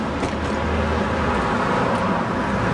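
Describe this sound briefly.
Ride noise from a bicycle-mounted camera on a town road: wind rushing over the microphone with rattles and knocks from the bike. Passing motor traffic is mixed in.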